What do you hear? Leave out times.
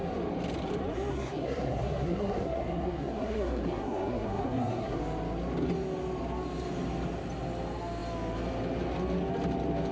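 Hyundai HX210AL excavator's diesel engine running steadily at working speed.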